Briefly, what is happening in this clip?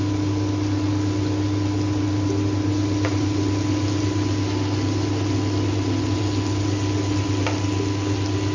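Lentil-batter fritters (dahi baray) deep-frying in hot oil, a steady sizzle with a few faint clicks. A steady low hum runs underneath.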